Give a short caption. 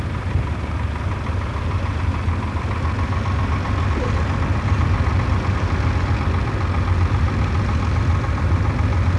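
Tractor engine running steadily: a continuous low rumble.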